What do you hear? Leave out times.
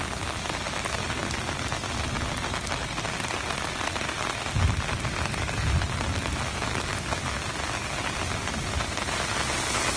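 Heavy thunderstorm rain falling steadily on pavement and grass, an even hiss.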